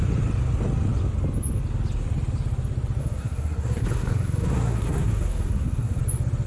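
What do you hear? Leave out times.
Motor scooter engine running at low speed, a steady low rumble while riding slowly, with a few light knocks.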